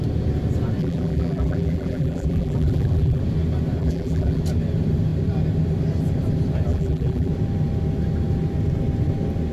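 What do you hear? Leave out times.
A city bus's engine and road noise heard from inside the cabin while it drives, a steady low rumble.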